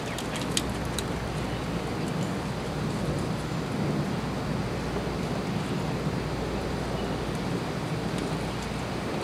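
Steady outdoor background noise with a low rumble, and a few faint clicks about half a second in.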